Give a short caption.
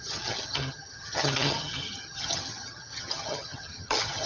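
Stock with pieces of meat and fish poured from one pot into a pot of chopped leafy vegetables, with knocks of pot and spoon as it lands.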